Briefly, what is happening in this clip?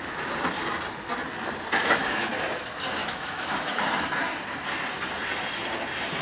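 Container semi-trailer truck moving slowly, its engine running under a steady noise with scattered rattles and knocks from the trailer.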